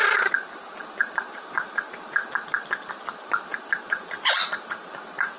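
Yellow-collared macaw giving a short harsh squawk, then a run of soft quick clicks, about three a second, broken by a second brief harsh squawk near the end.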